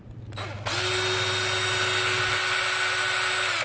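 Electric drill-driver running steadily at one pitch for about three seconds, spinning up about half a second in and stopping abruptly near the end.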